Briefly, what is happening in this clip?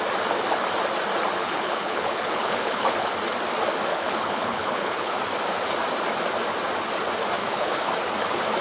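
Stream water rushing steadily through a narrow rock channel, an even, unbroken rushing noise.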